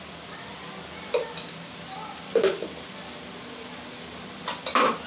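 A few short clinks and knocks of a spoon against a steel wok and a spice container: a small one, a louder one, and the loudest about four and a half seconds in. A faint steady hiss runs underneath.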